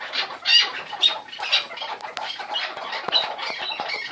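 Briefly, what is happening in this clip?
Chukar partridges calling loudly with sharp, repeated calls.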